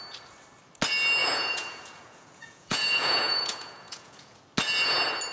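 Four rifle shots from a CMMG Guard 45 ACP carbine with a muzzle brake, fired semi-automatic at a slow, steady pace about two seconds apart. Each sharp report is followed by a metallic ringing that dies away.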